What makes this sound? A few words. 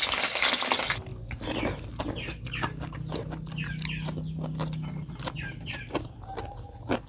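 frying oil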